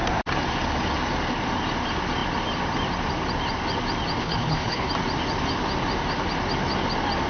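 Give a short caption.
Concrete mixer truck running steadily.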